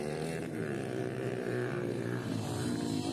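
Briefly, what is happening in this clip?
Motocross dirt bike engines revving hard as the bikes race around a dirt track. Several engines overlap, their pitch rising and falling again and again with throttle and gear changes, over a steady low drone.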